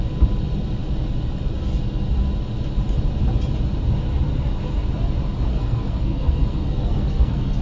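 MTR Light Rail Phase I light rail vehicle running along the track, heard from inside the passenger cabin: a steady low rumble with a faint steady tone above it.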